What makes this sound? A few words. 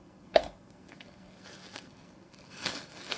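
cling film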